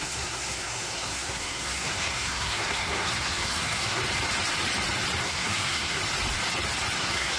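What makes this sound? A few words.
hailstorm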